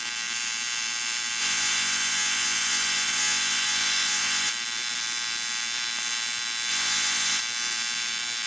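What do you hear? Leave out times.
AC TIG welding arc buzzing steadily as a crack in an aluminium engine crankcase is welded.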